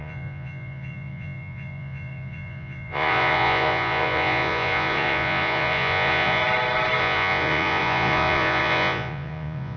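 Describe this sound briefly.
Diesel train approaching a grade crossing: a steady low locomotive rumble.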